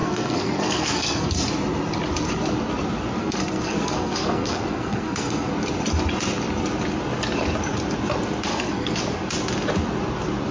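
A dog's claws clicking and tapping irregularly on a tiled floor as it shifts about and sniffs, with light jingles from its collar and harness hardware.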